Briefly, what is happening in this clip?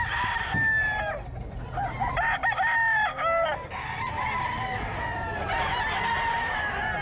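Several gamecocks crowing over and over, their calls overlapping one another, with some clucking in between.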